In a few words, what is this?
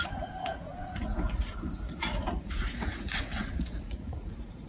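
ladle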